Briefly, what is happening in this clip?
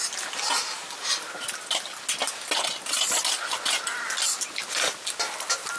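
Cutlery clinking and scraping against dishes: many short, irregular light clinks.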